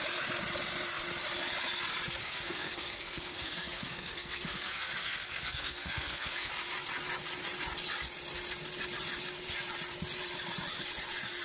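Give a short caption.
Vacuum cleaner running steadily: a constant motor hum with a hiss of rushing air as its hose nozzle works over car floor carpet.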